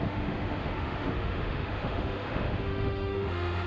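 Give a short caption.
Can-Am Maverick X3 X rc Turbo RR side-by-side driving on a dirt trail: its turbocharged three-cylinder engine running under way, with tyre and wind noise.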